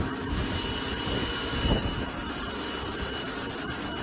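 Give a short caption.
Helicopter turbine engine running on the ground: a steady high-pitched whine of several tones over a rumbling hiss.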